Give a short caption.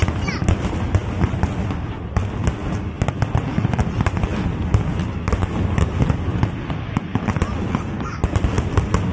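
Aerial fireworks display going off continuously: a dense, uneven run of sharp bangs and crackles over a steady low rumble.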